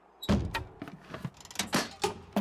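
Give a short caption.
A brief wavering, meow-like cry.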